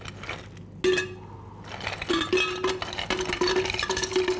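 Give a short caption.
Ice cubes poured into a glass jug.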